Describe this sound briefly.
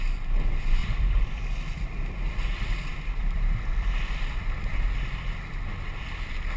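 Outboard motor of a rigid inflatable boat running as the boat moves across the water, with water rushing past the hull and wind on the microphone.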